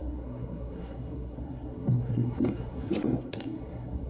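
A few short knocks and clinks of candles being handled and set against a hard tabletop, starting about halfway in, with the sharpest one a little after three seconds.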